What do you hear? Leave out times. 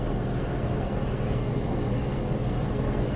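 Keikyu 1500-series train car standing at a platform with its doors open, its onboard equipment giving a steady low hum with a faint tone.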